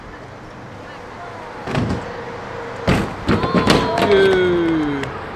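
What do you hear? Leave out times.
Freestyle scooter hitting the ramp and landing.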